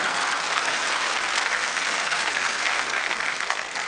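Studio audience applauding, a dense steady clapping that thins out near the end.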